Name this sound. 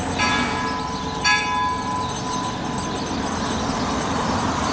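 locomotive bell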